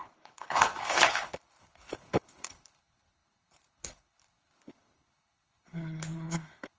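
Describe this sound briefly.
Handling noise from work on a reborn doll's cloth body and limbs: scattered light clicks and short bursts of rustling.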